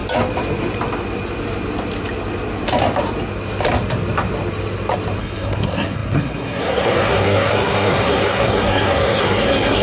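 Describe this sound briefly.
Pork trotter pieces squished and sloshed by a gloved hand in a steel tray of water, with a few knocks.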